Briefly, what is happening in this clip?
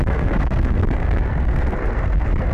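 Wind buffeting an exposed microphone: a loud, constant low rumble with no letup.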